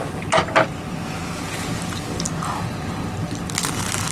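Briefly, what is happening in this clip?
Crunchy bites into toast and chewing close to the microphone.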